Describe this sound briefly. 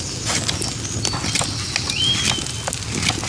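Wood campfire crackling with irregular sharp pops over the faint, steady hiss of meat sizzling. Mixed in are the scrapes and clicks of a knife whittling a small stick into a makeshift spatula.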